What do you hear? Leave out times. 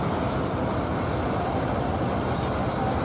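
Steady drone of a wooden fishing boat's inboard engine as it motors in, mixed with the rush of its bow wave through the water.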